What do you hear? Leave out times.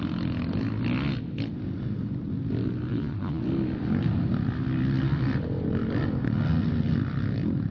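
Several motocross bikes racing on a dirt track, their engines revving up and falling back over and over as they go round.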